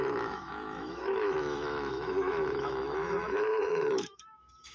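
A kneeling dromedary camel bellowing with its mouth wide open while it is saddled and loaded: a long, wavering groan that breaks off sharply about four seconds in.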